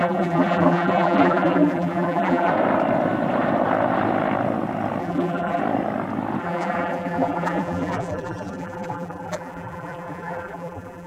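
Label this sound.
helicopter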